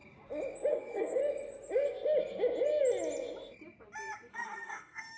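Recorded owl hooting, a run of low hoots in quick succession, played as the diorama's twilight sound cue. A few higher, shorter calls follow near the end.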